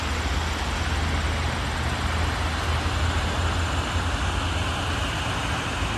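Waterfall rushing: a steady, even noise with a low rumble underneath that does not change.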